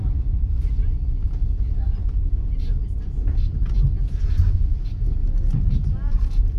inside interregio train, next stop unna, afternoon, fahrgeräusche, stimmen der reisenden, bahnhofsansage des zugbegleiters
soundmap nrw:
social ambiences, topographic field recordings
12 August 2008, ~13:00